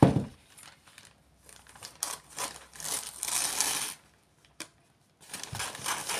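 Gift wrapping paper being handled and crinkled, in two stretches of rustling, after a single low thump about half a second in.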